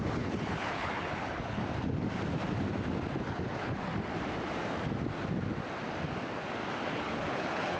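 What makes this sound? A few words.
waves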